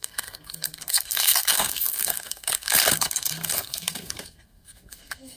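Foil wrapper of a Magic: The Gathering booster pack crinkling and tearing as it is ripped open, loudest about one and a half and two and a half seconds in and dying down near the end.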